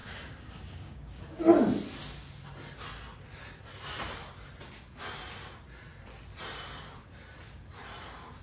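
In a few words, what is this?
breathing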